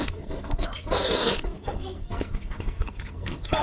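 Close-miked slurping of saucy noodles: two long slurps in the first second and a half, then wet chewing with many small clicks, and another short slurp near the end.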